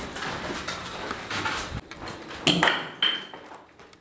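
Low rustling noise, then about three seconds in two sharp metallic clinks half a second apart, the second ringing briefly.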